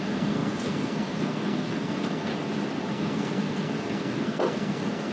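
Cabin noise of a cable-hauled Doppelmayr Cable Liner people-mover car pulling into a station, a steady low hum. A single sharp clunk comes about four and a half seconds in.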